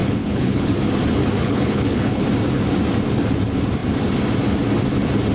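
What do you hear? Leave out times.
Steady cockpit noise of an airliner on an instrument approach: an even rush of airflow and engine noise.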